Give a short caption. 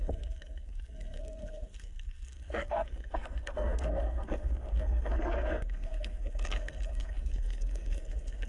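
Underwater sound on a scuba dive.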